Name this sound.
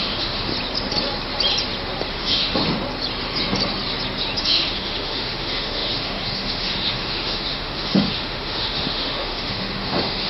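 ambience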